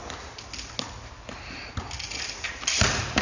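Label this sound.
bike and ball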